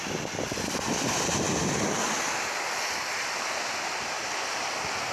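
Surf washing onto a sandy beach, a steady rushing hiss. Wind rumbles on the microphone through the first two seconds, the loudest part.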